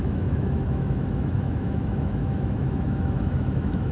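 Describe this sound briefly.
Steady low rumble of a road vehicle in motion: engine and road noise.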